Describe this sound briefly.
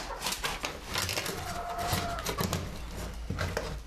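Thin wooden slats of vegetable crates being snapped and broken apart by hand for stove kindling: a fast, dense run of cracking and splintering wood.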